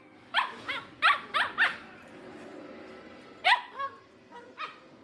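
Cavalier King Charles spaniels making high, squealing play yips, the 'monkey sounds' they make while wrestling together. A quick run of about five short yips starts half a second in, then about four more come a little past the middle.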